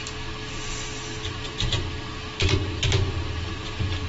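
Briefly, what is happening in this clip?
Scattered keystrokes on a computer keyboard: a few separate, irregular faint clicks.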